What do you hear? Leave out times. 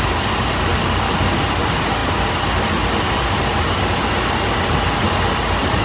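Honolulu Skyline rapid-transit train running along the line, heard from inside the car: a steady rumble and rolling noise.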